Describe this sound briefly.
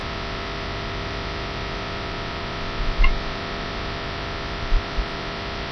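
Steady electrical hum with a faint whine and hiss from the recording device's microphone.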